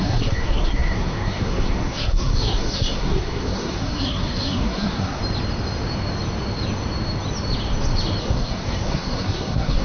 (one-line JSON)
{"title": "Krems an der Donau, Österreich - between Stadtpark & the city", "date": "2013-05-02 10:20:00", "description": "the sounds of birds from the Stadtpark mix beautifully with the machine- & manmade sounds of a busy day in Krems", "latitude": "48.41", "longitude": "15.60", "altitude": "201", "timezone": "Europe/Vienna"}